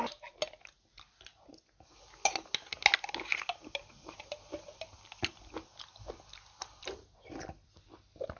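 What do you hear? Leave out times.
Close-up eating: chewing and crunching halo-halo with crushed ice, with a metal spoon clinking against a glass jar.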